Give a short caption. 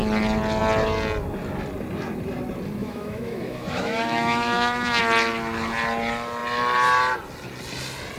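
Petrol GP 123 engine with MTW RE2 tuned pipes driving the propeller of a Pilot RC Laser 103 aerobatic model plane, its pitch sweeping up and down as the throttle is worked through aerobatic manoeuvres.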